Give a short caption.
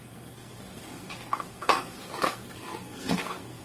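Pit bull making several short snuffling and whimpering noises.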